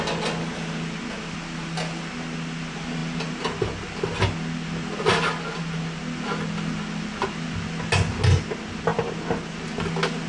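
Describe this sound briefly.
Thin sheet-metal valley pan gasket being laid onto a Buick 455 engine block by hand: scattered light taps and clatters of the metal sheet against the block.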